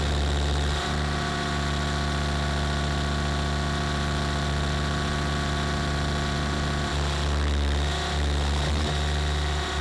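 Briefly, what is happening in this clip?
On-board sound of a Compass 6HV electric RC helicopter in flight: a loud, steady whine of many tones from the motor, drive gears and spinning rotor.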